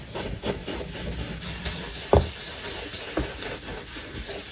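Blending brush rubbing ink through a plastic stencil onto cardstock: soft, repeated brushing strokes, with a light knock about two seconds in and another about a second later.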